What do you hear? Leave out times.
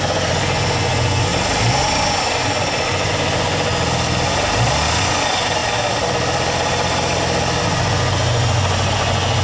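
Ford Thunderbird SC's supercharged 3.8-litre V6 idling.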